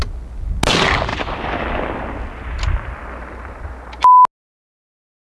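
A single rifle shot about half a second in, its report echoing and rolling away for a few seconds. A short high beep near the end, then the sound cuts off to silence.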